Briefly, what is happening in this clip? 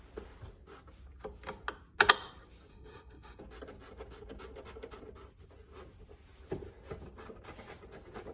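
Handling noise: scattered rubbing, scratching and clicks, with a few sharp knocks.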